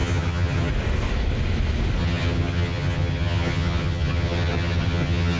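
Loaded coal hopper cars of a freight train rolling past close by: a steady, loud rumble of steel wheels on the rails.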